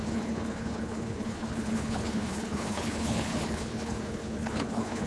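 Sportfishing boat's engine running with a steady low hum, under the splashing of a hooked blue marlin thrashing at the side of the boat. A short knock sounds near the end.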